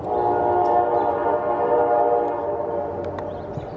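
A horn sounding one long, steady-pitched blast of about three seconds, fading near the end.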